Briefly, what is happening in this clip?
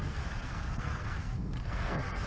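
Wind buffeting a GoPro Hero 5 Session's microphone during a fast ski descent, a heavy steady rumble, with the hiss of skis carving over groomed snow swelling and fading with each turn.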